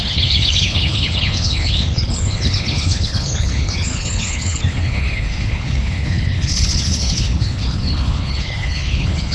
Nijlen, Nijlen, België - early morning